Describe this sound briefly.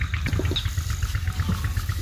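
Outdoor rural ambience of birds and insects: a fast, even chirring with some chirps, over a steady low hum.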